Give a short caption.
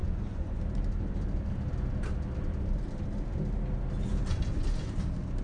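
Engine and road rumble inside a moving city bus, heard from the cabin: a steady low drone with a few light clicks and rattles.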